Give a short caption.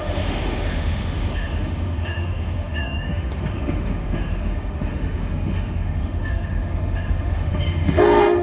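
CSX diesel locomotives and passenger cars rumbling across a steel girder bridge, heaviest while the locomotives pass, with the wheels clacking regularly.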